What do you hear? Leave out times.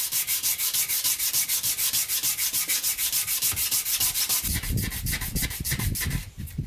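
A pocket-knife handle scale rubbed back and forth by hand on sandpaper: after a quiet start.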